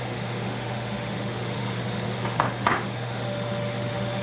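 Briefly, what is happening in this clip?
Ninja Foodi Smart XL Grill preheating with its lid shut: a steady, very low hum.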